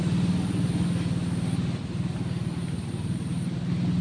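A distant engine running steadily with a low hum.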